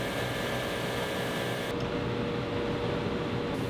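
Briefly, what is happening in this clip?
Wood lathe running while a hand-held turning tool cuts a spinning wooden chair part, a steady machine hum mixed with the rough scraping of the cut.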